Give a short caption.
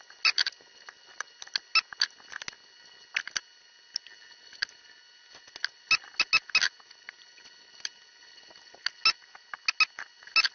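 Irregular sharp clicks and clinks of desoldering work on a circuit board: a desoldering gun at work while electrolytic capacitors are pulled out and dropped on the wooden bench. The sound is heard sped up, over a faint steady high whine.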